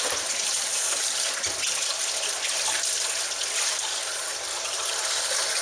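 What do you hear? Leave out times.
Water spraying hard from a hose nozzle into a plastic mop bucket: a steady gushing hiss that swells and dips a little as the spray moves.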